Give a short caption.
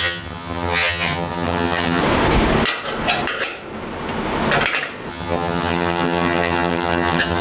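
Irregular sharp metal knocks and taps as the Incra fence rails are worked and adjusted on a Ridgid R4512 table saw, a dozen or so strikes spread unevenly over a steady background noise.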